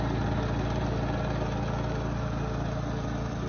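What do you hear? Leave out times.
BCS 722 walk-behind tractor with a rear rotary tiller, its small single-cylinder gasoline engine running steadily as the tines work loose soil.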